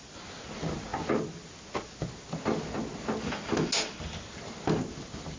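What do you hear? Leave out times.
Laundry being pushed into the open drum of a front-loading washing machine: irregular soft thuds and knocks in two bursts.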